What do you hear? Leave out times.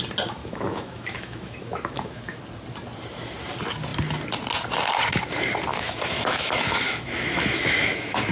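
Scattered clicks, taps and rustling in a small room, with a few sharper knocks among them.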